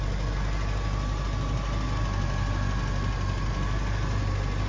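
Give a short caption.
MG Midget 1500's 1.5-litre four-cylinder engine idling steadily and smoothly, warm after a hot start, running like a little sewing machine.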